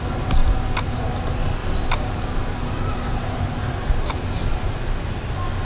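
Computer mouse and keyboard clicks: about a dozen short, sharp clicks at uneven intervals, several close together about a second in, over a low steady background hum.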